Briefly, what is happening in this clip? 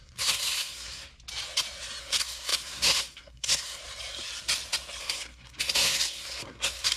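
Scotch-Brite pad scrubbed back and forth by hand on a metal transmission part, a run of irregular scratchy rubbing strokes, smoothing out light scratches on its surface.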